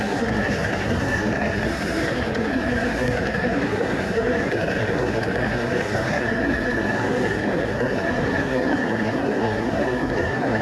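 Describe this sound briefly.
Class 33 diesel locomotive's Sulzer engine running steadily as it slowly shunts a rake of steam locomotives, their wheels rolling over the rails.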